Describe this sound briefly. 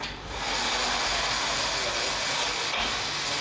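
Roller blinds being raised, the fabric winding up onto the roller tube.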